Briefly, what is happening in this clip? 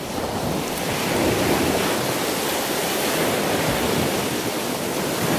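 Sea waves breaking and washing against a concrete seawall.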